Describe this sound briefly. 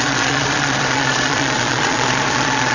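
KhTZ T-150K tractor's diesel engine running steadily under way, heard from inside the cab: a constant drone with a steady high whine over it.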